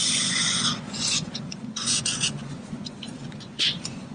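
Marker tip drawing strokes across shrink plastic: a faint scratchy hiss for about a second, then a few shorter strokes. A light tap follows near the end.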